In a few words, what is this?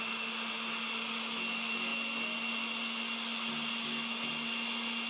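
blender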